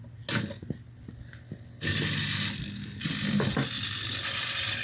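A small walking toy robot's gear drive: a sharp click about half a second in as it is set going, then a steady whirring, ratcheting run of its gears from about two seconds in that dips briefly and resumes, with a couple of light knocks as it steps.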